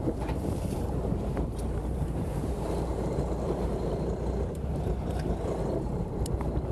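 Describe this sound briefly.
Fishing boat's engine running steadily, a constant low hum under wind noise, with a few brief sharp knocks.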